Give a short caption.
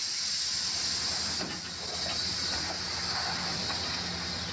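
Heavy diesel construction machinery running steadily, with a deep, constant engine note.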